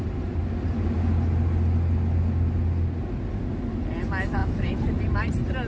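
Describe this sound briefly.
A road vehicle's engine drone and road noise heard from inside the cab while cruising.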